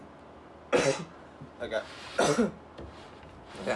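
A man coughing hard while chugging a gallon of milk: two loud coughs about a second and a half apart with a smaller one between, and a short voiced sound at the very end.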